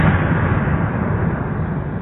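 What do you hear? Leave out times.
Sharp knocks of a cricket ball in indoor nets, from bowling-machine deliveries and the bat meeting the ball.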